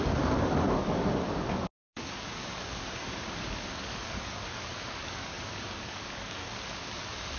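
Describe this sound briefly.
Storm wind and heavy rain.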